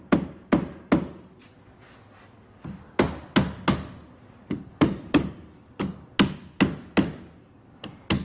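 Rubber mallet tapping a chrome windshield frame piece on a 1937 Cord down into place: about twenty sharp knocks in quick runs of three or four, with a pause of about two seconds after the first run.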